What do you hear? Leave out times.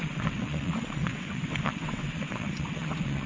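Wind rumbling on the microphone over the steady hiss of a Jetboil gas stove heating water.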